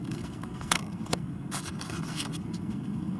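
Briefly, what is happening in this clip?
Camera handling.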